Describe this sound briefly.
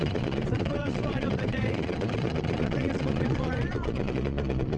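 Pinfari steel roller coaster train rolling out of the station and climbing its lift hill, with a steady, rapid mechanical clatter from the lift and heavy wind rumble on the microphone.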